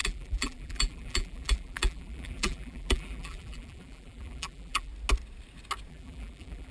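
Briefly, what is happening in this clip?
Hammer blows on wood, driving shims to wedge a wooden nest box into a hollow in a dead tree trunk.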